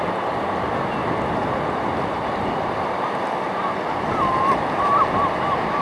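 Steady coastal wind and sea noise. From about two-thirds of the way in, a short run of thin, wavering whistled notes, about three a second.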